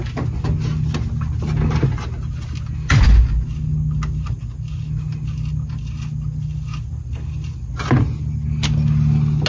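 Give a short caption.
Scattered metal clinks and knocks from hand work on a truck's front suspension.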